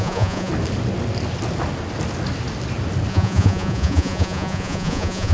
Soundscapes > Nature
Rainy night in southern CDMX. 07/16/25 Recorded with Sound Devices 633 and Audiotechnica AT875R (AB Stereo Bar).